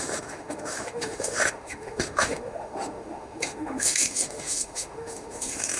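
Close-up eating sounds: wet chewing and lip smacks with a few sharp mouth clicks, then crackling as a sheet of seaweed is bitten, about four seconds in and again near the end.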